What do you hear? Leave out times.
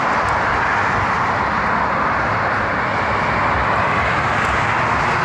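Steady rushing roar of distant road traffic.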